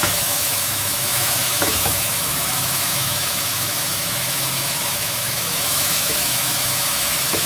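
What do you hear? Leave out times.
Okra and green chillies sizzling as they fry in oil in a kadai, with a few sharp clicks of a spatula against the pan.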